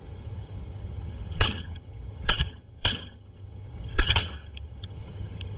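Shotgun shots at wood pigeons: about five sharp reports within three seconds. The first is about one and a half seconds in, two more follow a second and half a second later, and the last two come almost together near four seconds. That is more shots than a single gun holds, so both hunters' guns are firing.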